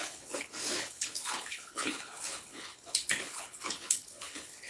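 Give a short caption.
Eating by hand: wet, squishy sounds of rice being mixed with curry by fingers on steel plates, with chewing and lip smacks, a string of short irregular clicks and smacks.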